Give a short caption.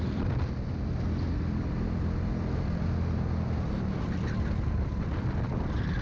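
Racing go-kart engine running hard at speed, heard loud and close from onboard the kart.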